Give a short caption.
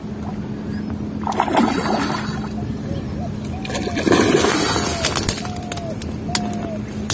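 Water sloshing and splashing in two short spells at the edge of a pond, with several sharp clicks and a short run of small chirps from a bird.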